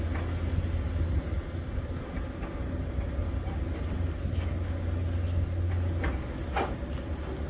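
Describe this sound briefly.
Low steady rumble of an idling truck engine, with a few short knocks.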